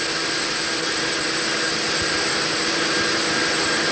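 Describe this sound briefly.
Hesketh twin-cylinder steam winding engine running: a steady hiss with a constant hum of several fixed tones, no separate beats and no change in pace.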